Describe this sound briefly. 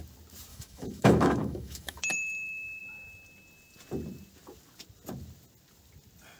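Gill net being hauled hand over hand into a small boat: the wet net and its lines knock and thump against the hull.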